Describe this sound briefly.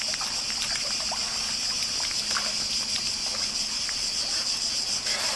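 Steady high-pitched drone of cicadas, with light splashing and dripping water from a small child paddling and climbing out of a swimming pool.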